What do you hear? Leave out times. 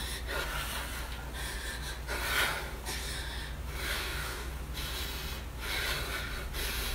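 A person breathing hard from exertion.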